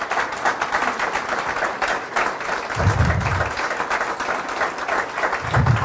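Audience applauding steadily at a political rally, many hands clapping at once.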